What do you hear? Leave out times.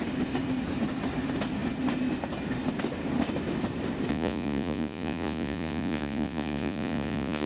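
SNCF BB 26000 'Sybic' electric locomotive pulling a Corail Téoz train away from the platform.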